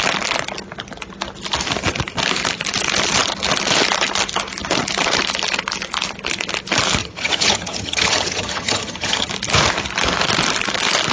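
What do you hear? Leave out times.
Thin clear plastic toy bag crinkling and crackling irregularly as hands tear it open and work a small plush toy out of it.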